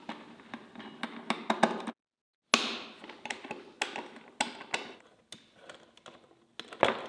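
Irregular light metallic clicks and taps of an 8 mm wrench on the bolts holding the plastic radiator shroud of a Honda CR125 motocross bike, as the bolts are undone by hand. The sound drops out completely for about half a second a little over one and a half seconds in.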